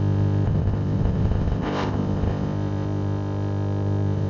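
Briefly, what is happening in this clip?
Rally car engine at full throttle, one engine throughout.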